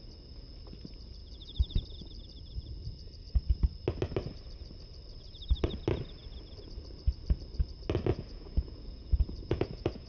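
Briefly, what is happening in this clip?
Aerial fireworks shells bursting about 750–800 m away: a long string of sharp, irregular bangs, some in quick pairs.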